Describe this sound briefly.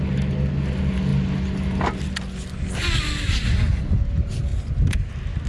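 A small fishing boat's motor hums steadily.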